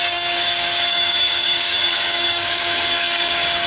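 Power drill running at a steady speed with a steady whine, spinning a card stock sheet on its Phillips bit, with a marker tip rubbing on the whirling paper.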